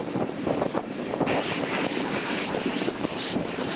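Steam train of Slovenian Railways locomotive 25-026 running at speed: continuous rolling noise of wheels and coaches with wind. About one and a half seconds in, a sharper, evenly repeating beat comes in, about three times a second.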